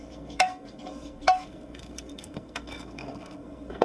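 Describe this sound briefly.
Tomato and scrambled egg sizzling in a nonstick frying pan while a wooden spoon stirs and taps against the pan, in two spells.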